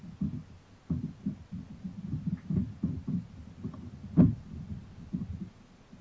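Irregular dull, low thumps and knocks on a plastic kayak hull, several a second, with one sharper, louder knock about four seconds in.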